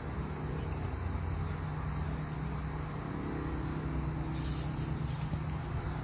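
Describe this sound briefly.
Crickets chirping steadily over a low hum.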